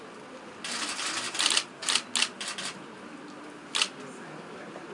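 Press DSLR camera shutters firing: a rapid run of clicks about a second in, a few more shots just after, and one last click about four seconds in.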